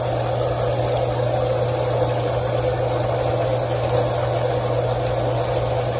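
A steady rushing noise with a low hum underneath, unchanging throughout.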